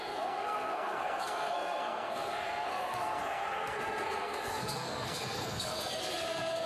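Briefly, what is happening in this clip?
Basketball game sound in a large indoor hall: a ball bouncing on the court, with players' and coaches' voices echoing, and the loudness staying even throughout.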